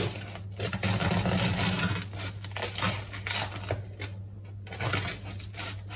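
Knife sawing through the crisp baked crust of a bread roll, the crust crackling and crunching with each stroke, in three spells with short pauses between them.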